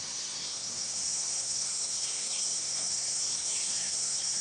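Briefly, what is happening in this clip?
Late-summer insect chorus of crickets and katydids.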